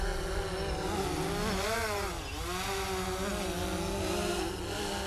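DJI Phantom 3 Pro quadcopter's motors and propellers buzzing as it flies hard at full stick. The whine swoops up and then down in pitch about one and a half seconds in as the drone banks, then settles back to a steady tone.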